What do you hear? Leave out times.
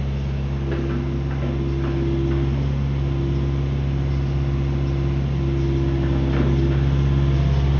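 Kubota KX057-4 mini excavator's four-cylinder diesel engine running steadily while the boom, arm and bucket are worked, with a higher hydraulic tone that comes and goes as the controls are moved.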